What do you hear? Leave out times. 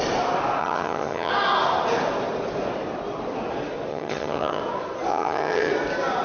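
Voices calling out in a large, echoing sports hall during an amateur boxing bout, with a few sharp thuds.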